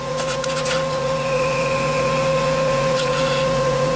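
Steady single-pitched test tone from a signal generator playing through the Stalker 9 CB radio's audio stage, which has just been repaired with a new UPC1182H audio amplifier chip, with a low hum beneath and a few faint clicks.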